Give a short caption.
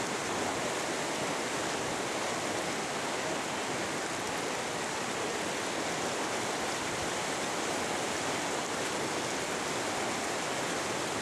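Whitewater of an artificial slalom channel rushing and churning, a steady loud roar of water with no break.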